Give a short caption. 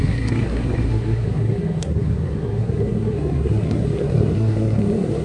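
Motor engine noise.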